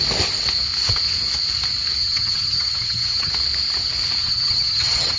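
A steady, high-pitched insect chorus trilling without a break, with a few faint scrapes of a metal trowel digging in soil.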